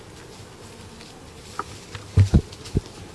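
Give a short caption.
Honeybees buzzing steadily around an opened hive.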